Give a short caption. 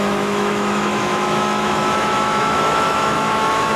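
Ford Fiesta ST150's 2.0-litre four-cylinder engine pulling hard in one gear, its note rising slowly as the revs climb, heard from inside the stripped race-car cabin over road and tyre noise.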